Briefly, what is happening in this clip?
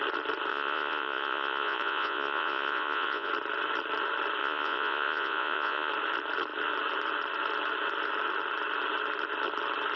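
Steady, even static hiss from a CB radio's speaker on the 27 MHz band, with no one transmitting.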